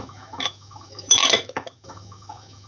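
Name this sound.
cutlery in pot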